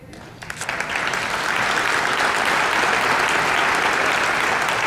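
Audience applauding. It builds up about half a second in, holds steady, and tapers off near the end.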